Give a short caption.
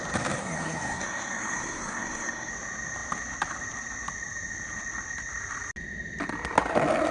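Skateboard wheels rolling on an asphalt path.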